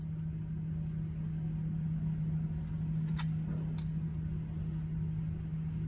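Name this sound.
rifle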